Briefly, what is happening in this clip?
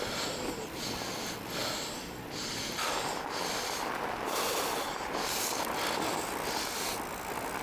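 Fat bike riding over packed snow: steady tyre and trail noise with a breathy sound that comes and goes at a steady rhythm, typical of the rider's hard breathing.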